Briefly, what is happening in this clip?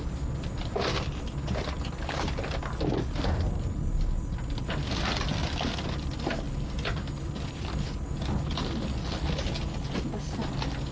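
Hands rummaging through discarded packaged goods and cardboard boxes in a dumpster: irregular rustling of packaging and light knocks.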